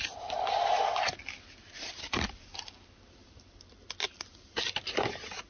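Sizzix Big Shot manual die-cutting machine being cranked, its rollers pressing a stack of plates and cardstock shims through with a rough grinding sound for about a second and a half. Then come sharp clacks and paper rustling as the stiff cardstock shims and embossing plates are handled and taken off, with the loudest knocks a little after one and a half seconds in and near the end.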